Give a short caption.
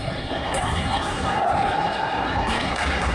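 Players' voices calling and chatting in a reverberant sports hall, with a volleyball bouncing on the hardwood court.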